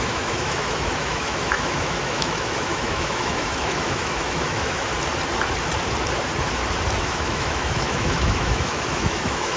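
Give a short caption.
Steady rain falling on grass and creek water, with a few scattered short ticks of drops close by.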